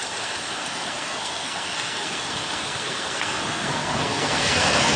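Steady rushing outdoor noise with no distinct pitch, swelling over the last second or so, with a single faint click about three and a half seconds in.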